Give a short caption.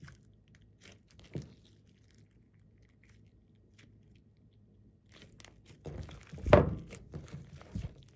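Glossy slime mixed with clay and glitter being squeezed and kneaded by hand, giving wet squelches at irregular intervals.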